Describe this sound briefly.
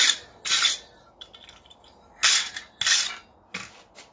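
Hand hammer striking hot steel on an anvil horn: a few light taps.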